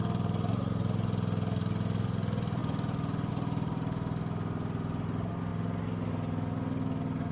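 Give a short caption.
Small engine of a FORT Alien HY 5.2 tracked mini dumper running steadily while the machine is driven.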